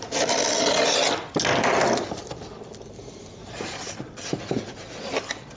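Corrugated cardboard pieces rubbing and scraping against each other and the tabletop as they are handled. There are two scrapes in the first two seconds, then it goes quieter with a few light taps.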